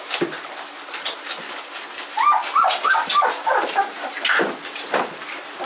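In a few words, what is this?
puppy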